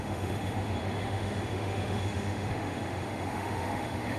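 A steady low machine hum with a rumble beneath, unchanging in level.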